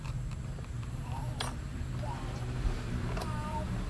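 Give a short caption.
A few sharp metal clicks as motorcycle seat-lock parts are handled and fitted.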